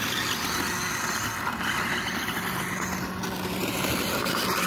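Battery-powered RC dirt bike driving in small circles on gravel: its electric motor runs while the tyres scrape over the loose stones. The sound grows louder near the end as the bike comes close.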